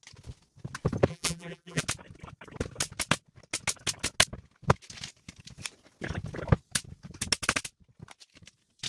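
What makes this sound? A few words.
nail gun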